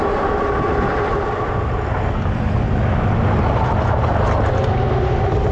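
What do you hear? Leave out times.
Electric bike under way.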